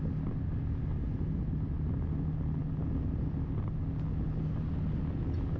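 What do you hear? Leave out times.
Motorcycle engine running at a steady cruising speed, a constant low hum under road and wind noise.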